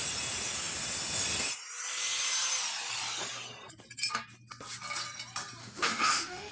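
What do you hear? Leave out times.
Electric angle grinder with an abrasive cutoff disc cutting through rectangular steel tubing: a loud, harsh grinding with the motor's steady whine heard between cuts, breaking off briefly several times.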